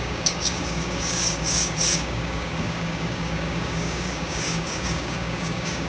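Strips of painter's tape being laid on a canvas and rubbed down by hand: a couple of light clicks about half a second in, then a few short scratchy rubs, with fainter ones again near the end.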